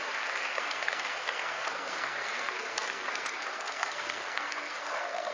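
An audience clapping steadily, with a few voices in the crowd.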